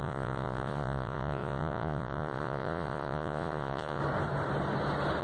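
Heavy rain pelting a moving car's roof and windshield, heard from inside the cabin over the steady hum of the engine, with the windshield wipers sweeping.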